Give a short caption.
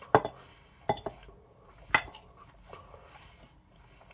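Metal fork clinking and scraping against a dish as food is scooped up: about five sharp clinks.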